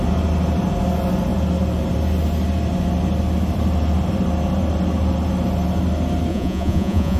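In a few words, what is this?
boat engine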